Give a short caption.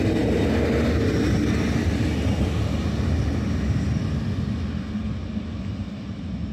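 Red regional electric multiple-unit train passing close by on the near track.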